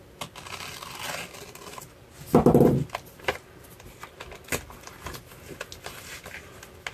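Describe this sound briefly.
Blue painter's tape being handled and pressed onto thin styrene sheet.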